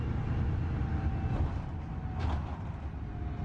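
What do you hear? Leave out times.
Cummins ISC diesel engine of a 2002 Gillig Advantage transit bus running, heard from inside the bus.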